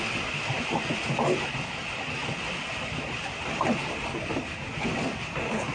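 Tezgam passenger train running along the track, heard from its rear coach: a steady rushing noise of wheels and wind over a low rumble, with a few irregular knocks.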